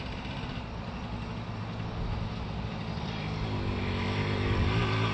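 Motorcycle engine running as the bike rides closer, growing steadily louder, its note wavering slightly near the end.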